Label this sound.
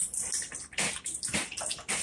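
dog drinking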